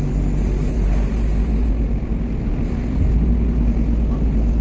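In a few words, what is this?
car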